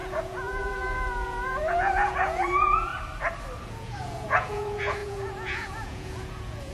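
A pack of wolves howling together: several long howls overlap at different pitches. Some calls rise in pitch about one and a half to two and a half seconds in, and short yips break in through the second half.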